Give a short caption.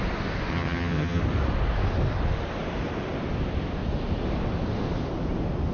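Wind buffeting the microphone.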